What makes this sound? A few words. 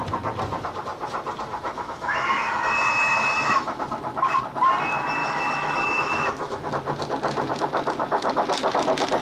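model train sound decoder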